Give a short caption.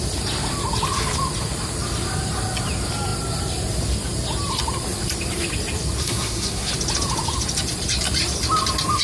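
Birds calling outdoors.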